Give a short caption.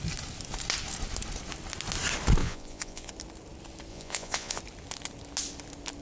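Pine log fire of split kindling on dead pine logs crackling.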